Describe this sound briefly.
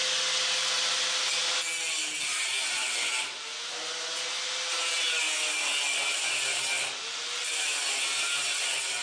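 Corded power saw cutting through the tack welds that hold a steel support brace under a stainless steel table. The motor whine rises as it starts, and the cutting runs in long loud passes with a few short pauses, the pitch sagging and recovering around each.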